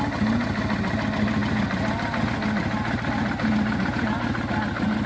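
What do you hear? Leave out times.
2004 Kawasaki Nomad motorcycle's V-twin engine idling steadily.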